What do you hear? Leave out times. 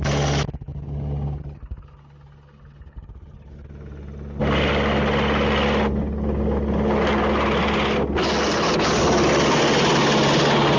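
Rescue helicopter hovering low overhead, its engines and rotor giving a steady low drone.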